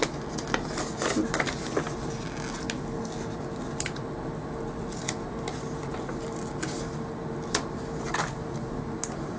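Scattered light clicks and paper rustles from handling sticker sheets and peeling off planner stickers, over a faint steady hum.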